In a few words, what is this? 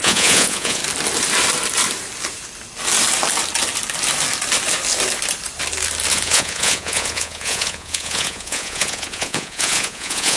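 plastic bag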